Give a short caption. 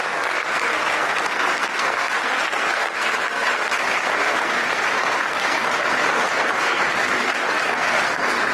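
Audience applauding steadily after a choir performance, with no break.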